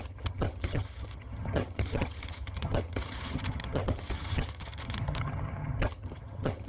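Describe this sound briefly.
A 25-shot Orion 'Vampire' firework cake firing.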